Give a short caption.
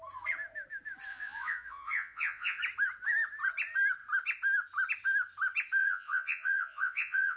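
White-crested laughingthrush singing.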